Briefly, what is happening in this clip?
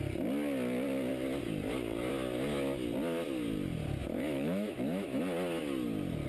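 Yamaha YZ250F dirt bike's four-stroke single-cylinder engine being ridden on a trail, its revs rising and falling over and over as the throttle opens and closes.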